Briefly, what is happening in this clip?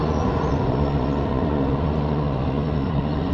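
Rear distributed-power diesel locomotives of a freight train, a GE C45ACCTE and an EMD SD70ACE, rumbling as they pull away.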